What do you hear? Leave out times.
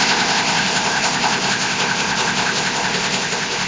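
Automatic jewelry chain-making and welding machine running, a loud, steady, rapid mechanical clatter.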